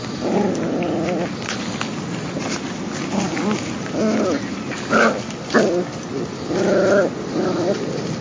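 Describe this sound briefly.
Dachshund puppies play-fighting, giving repeated short growls, with a few sharp clicks among them.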